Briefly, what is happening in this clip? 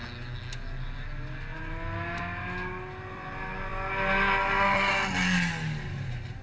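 Race car engines running at speed on the circuit, their notes slowly climbing in pitch.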